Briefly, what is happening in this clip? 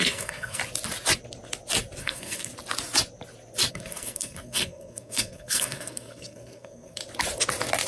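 Hands squishing, pressing and stretching a large mass of glossy slime, making many irregular sticky clicks and pops, with a few louder squelching pops.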